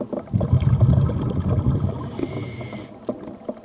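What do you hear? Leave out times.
Scuba diver breathing through a regulator underwater.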